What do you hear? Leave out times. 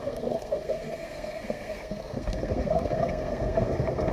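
Scuba diver breathing through a regulator underwater.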